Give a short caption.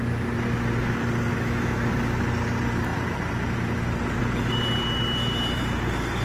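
Telehandler's diesel engine running steadily as its boom lifts a pallet load.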